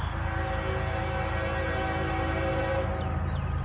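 Air horn of an approaching CSX freight locomotive sounding one long, steady chord for about three seconds, over a steady low rumble.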